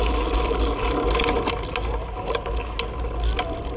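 Wind rumbling on the microphone of a camera riding along on a bicycle over a bumpy dirt track, with about five sharp clicks and rattles from the bike as it jolts over the bumps.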